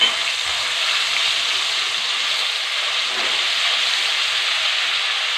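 Ginger-garlic paste frying in hot oil with cumin seeds in a non-stick kadhai: a steady sizzle while it is stirred with a wooden spatula.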